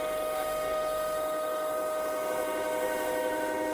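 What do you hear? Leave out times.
Union Pacific diesel locomotive's air horn sounding a long chord blast, a brief break.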